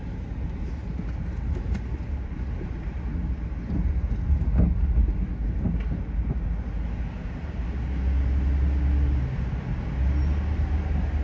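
Car driving along city streets: a steady low road-and-engine rumble that eases off near the end.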